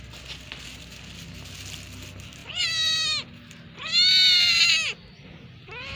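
Kitten meowing three times; the middle meow is the longest and loudest, and the last is short.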